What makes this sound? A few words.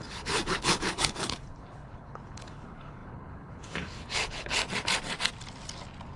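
handsaw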